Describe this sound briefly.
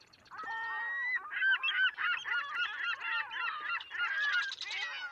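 A flock of gulls calling, many short cries overlapping one another.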